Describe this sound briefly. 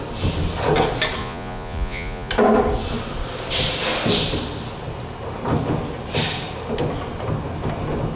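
Wrench loosening the brass pipe unions on an old three-handle tub and shower valve: irregular metal clanks, knocks and scraping.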